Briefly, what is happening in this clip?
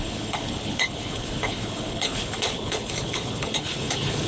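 Burger patties sizzling on a steel flat-top griddle, with frequent sharp crackles throughout, while a spoon stirs sauce in a small steel bowl on the griddle.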